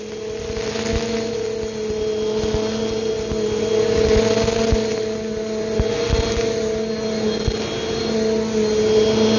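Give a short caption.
Bissell PowerForce upright vacuum cleaner running over carpet.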